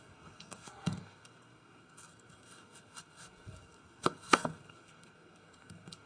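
Kitchen knife cutting through an apple onto a wooden cutting board: a few scattered knocks, the loudest pair about four seconds in.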